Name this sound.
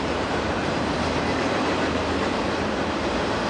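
freight train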